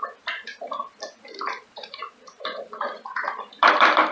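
A wooden spoon stirring thick stew in a stainless steel pot, making soft, irregular clicks and scrapes against the pot. Near the end, a run of louder, rapid metallic knocks with a slight ring starts.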